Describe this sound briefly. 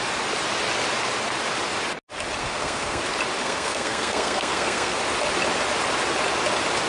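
Steady rain falling on a balcony, an even hiss of drops with a few faint drips standing out.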